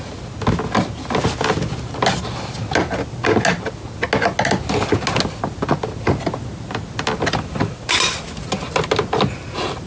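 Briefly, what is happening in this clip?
Irregular small clicks and light knocks of plastic and a screwdriver as a fog light unit is fitted and screwed into its plastic bracket on a car bumper.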